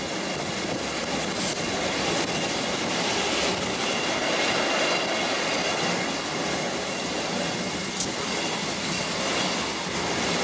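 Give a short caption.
Passenger train running along the track, heard from on board: a steady rumble of wheels on rail.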